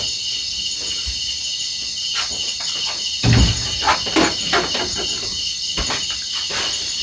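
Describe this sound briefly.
Crickets and other night insects chirring steadily.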